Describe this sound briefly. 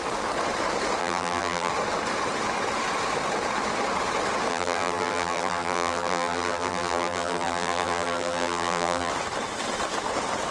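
Plastic ice-fishing sled dragged over ice and crusted snow, its bottom scraping steadily right under the microphone.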